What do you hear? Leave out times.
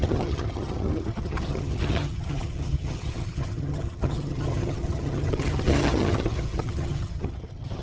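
Wind buffeting the microphone of a camera moving fast down a ski slope, a steady low rumble. A snowboard's edge scrapes and hisses on packed snow in several swells as it carves through turns.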